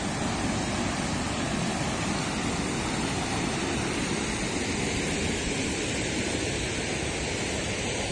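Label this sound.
river rapids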